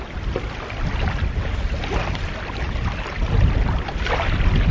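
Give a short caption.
Wind buffeting the microphone, with gusts rising and falling, and intermittent splashing of shallow water as a person wades in gumboots.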